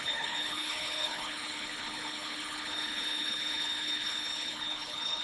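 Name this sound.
air pump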